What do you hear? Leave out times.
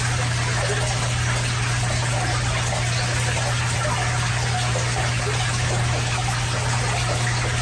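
Steady trickle of circulating aquarium water over a constant low hum.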